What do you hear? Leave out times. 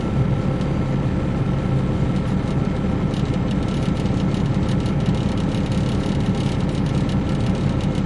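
Caterpillar C13 diesel engine of a 2007 MCI D4500CL coach running steadily, heard from on board the bus.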